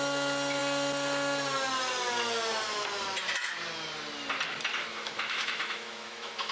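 A power tool's electric motor running steadily at speed, then released and winding down over about two seconds. After it stops, scattered light clicks and knocks of tools being handled.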